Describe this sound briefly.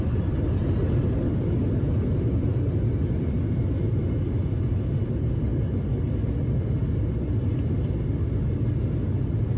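Jet airliner cabin noise during landing, heard from a seat over the wing of a Boeing 717: a steady low rumble of engines and airflow, with an engine whine that falls in pitch.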